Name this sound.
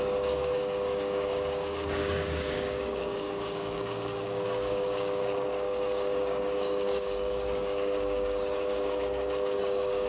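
lathe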